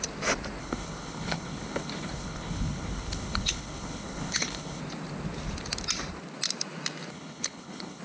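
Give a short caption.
Dry twigs snapping and crackling.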